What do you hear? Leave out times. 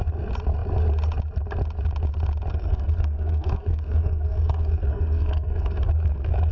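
Wind buffeting the microphone of a handlebar-mounted action camera as a mountain bike rides a dirt singletrack: a loud, steady low rumble, with frequent small rattles and clicks from the bike jolting over the trail.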